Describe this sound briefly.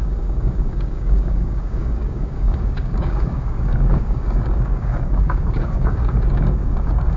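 Inside a car's cabin driving slowly over a rough, potholed dirt and gravel lane: a steady low rumble of engine and tyres, with a thin whine that comes and goes above it.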